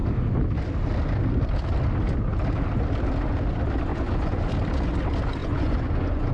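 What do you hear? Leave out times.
Wind buffeting the mountain bike's camera microphone at speed, with the knobby tyres rolling on a loose dirt trail and the bike rattling and clattering over bumps on a fast downhill run.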